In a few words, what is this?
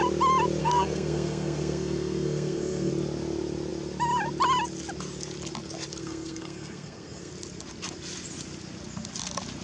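monkey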